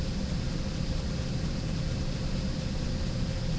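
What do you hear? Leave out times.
Steady low rumble with a constant steady hum over it, picked up by a webcam's microphone in a room; no distinct events, only small swells in loudness.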